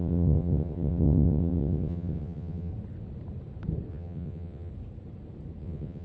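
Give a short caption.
Thunder rumbling.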